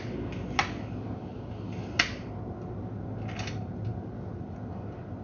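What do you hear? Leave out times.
Irregular sharp clicks and knocks from a Total cordless circular saw being handled and adjusted by hand.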